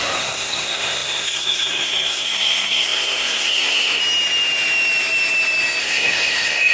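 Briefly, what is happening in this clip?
General Electric F101 afterburning turbofan running at high power with a steady roar.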